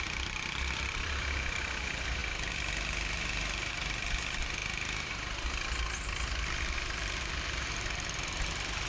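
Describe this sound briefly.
Go-kart engine running under way, heard from the kart itself, its pitch rising and falling, over a heavy low rumble.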